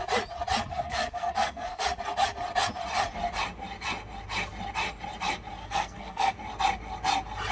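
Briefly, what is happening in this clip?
A hand rasp scraping along a Siamese rosewood axe handle in quick, even, repeated strokes, shaping the wood.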